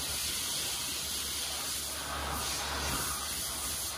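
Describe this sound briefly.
Dry ice (CO2) blasting nozzle hissing steadily as a high-pressure stream of dry ice pellets strikes the truck's underbody and suspension, cleaning it for paint and undercoating. A steady low hum runs underneath the hiss.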